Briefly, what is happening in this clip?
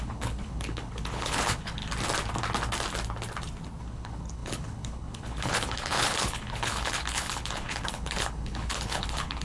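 Thin clear plastic bag crinkling and crackling in irregular bursts as it is handled and its tie picked open.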